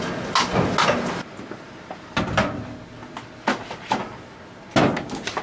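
A pull-out library shelf unit being handled and books shifted on it: a string of short knocks and clunks, the loudest about half a second in and again about four and a half seconds in.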